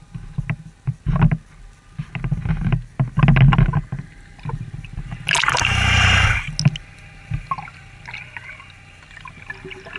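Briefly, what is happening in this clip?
Water sloshing and splashing against a boat's stern.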